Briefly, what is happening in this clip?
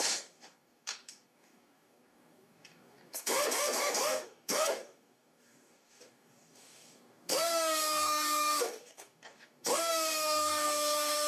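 Pneumatic die grinder spinning up with a rising whine and running at a steady high whine against an aluminum radiator pipe.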